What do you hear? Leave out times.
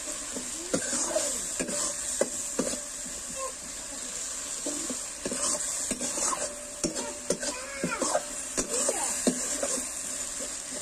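Spice masala and onions frying in a large metal kadai: a steady sizzle with repeated scraping strokes of a metal spatula stirring the paste as it cooks down.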